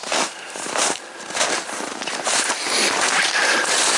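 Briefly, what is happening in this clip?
Footsteps crunching through snow at a walking pace, mixed with the scrape and snap of thin brush and twigs against clothing.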